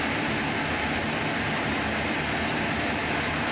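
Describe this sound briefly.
632 cubic inch big-block Ford stroker tractor-pulling engine on an engine dyno, running loud and steady at an even speed.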